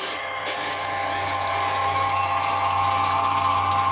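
A power tool running steadily, a constant machine hum with a high hiss.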